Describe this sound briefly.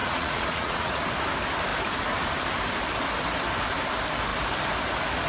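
Shallow creek water flowing, a steady, even rush with no breaks.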